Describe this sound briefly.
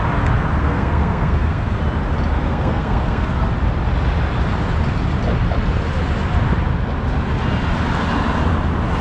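City street ambience dominated by road traffic: a steady rumble of passing cars and other vehicles.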